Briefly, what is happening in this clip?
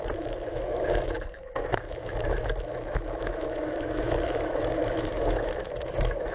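Mountain bike rolling along a dirt and gravel trail, heard from a camera mounted low on the front fork. The tyre crunches over the ground and wind rushes past the microphone, with scattered short clicks and knocks from the bike.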